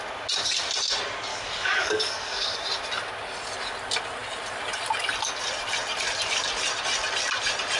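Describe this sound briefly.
Wire whisk stirring a thin milk-and-cream roux sauce in a stainless steel saucepan.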